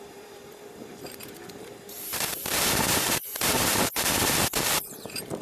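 Cordless angle grinder with a wire wheel brushing along a steel box-section tube: a loud, harsh hiss about three seconds long, starting about two seconds in, with a few brief drop-outs before it stops.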